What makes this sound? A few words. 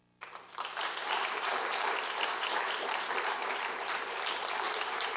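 audience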